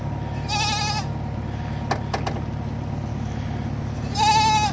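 Goats bleating twice, each a short quavering call about half a second long, one about half a second in and one near the end, with a few light clicks between them over a steady low hum.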